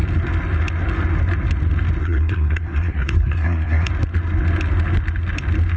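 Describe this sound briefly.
Steady, loud, low rumble of wind and road vibration picked up by a seat-post-mounted GoPro Hero 2 on a moving road bicycle.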